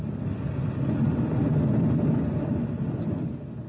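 Light bush plane on a dirt airstrip: a steady rumble of engine and rolling wheels that swells in the middle and fades near the end.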